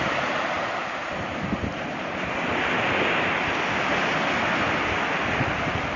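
Surf washing on a sandy beach, a steady rush that swells and eases slowly, with gusts of wind buffeting the microphone near the end.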